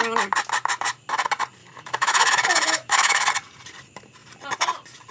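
Scraping and rubbing of hands and wooden parts against a handmade wooden miniature truck cab. There are quick short strokes in the first second, then two longer noisy stretches about two seconds in.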